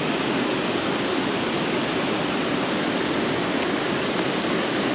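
Steady rush of flowing creek water, an even unbroken noise.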